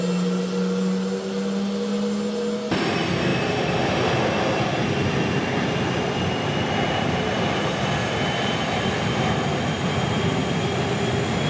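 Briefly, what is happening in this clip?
Aircraft engine noise: a steady, loud rush with a high whine that slowly rises in pitch.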